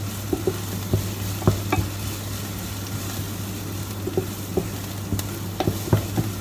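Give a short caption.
Chopped onion and garlic sizzling in oil in a frying pan, stirred with a wooden spatula that scrapes and taps the pan at irregular moments. The onions are being sautéed until soft and brown.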